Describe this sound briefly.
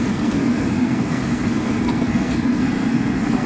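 Steady roar of a gas wok burner, with a metal ladle scraping and clanking against a Chinese wok as vegetables are stir-fried.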